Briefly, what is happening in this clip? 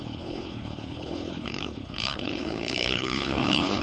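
Dirt bike engine revving hard, its pitch climbing and dropping again and again as the bike accelerates and shifts through the gears, with scattered sharp knocks throughout.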